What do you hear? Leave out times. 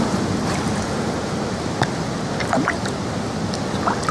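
Common carp splashing in a landing net at the water's surface.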